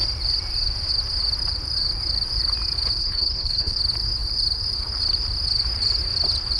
path of seasons, Piramida, Maribor, Slovenia - walk with silky red disc
high grass, crickets, silk, steps, wind
Podravska, Vzhodna Slovenija, Slovenija, 6 June